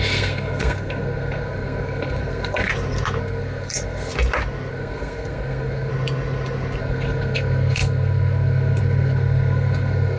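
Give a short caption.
Hands handling small parts and tools on a workbench.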